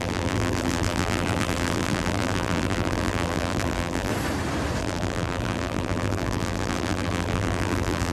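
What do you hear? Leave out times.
Loaded coal hopper cars rolling steadily past at close range: a loud, unbroken rumble of steel wheels on rail.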